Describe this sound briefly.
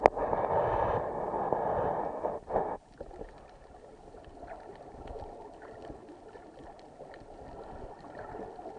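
Muffled underwater sound through a camera's waterproof housing: a steady gurgle of water and rising bubbles from divers breathing on surface-supplied air hoses.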